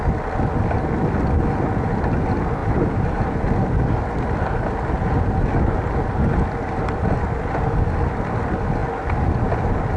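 Wind buffeting an action camera's microphone on a moving bicycle: a rough, fluctuating rumble, with a steady faint hum at two pitches underneath.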